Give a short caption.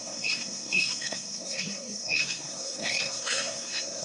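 Outdoor field ambience: a steady high-pitched insect drone.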